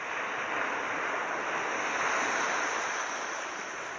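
Surf breaking and washing up the beach, the rush of water swelling about half a second in and easing toward the end. Throughout, a steady high-pitched drone of Kuroiwa tsukutsuku cicadas (Meimuna kuroiwae) sits above the surf.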